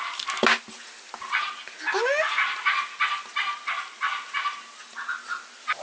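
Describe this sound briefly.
A dog yipping and whining in a run of short, high calls, some rising in pitch.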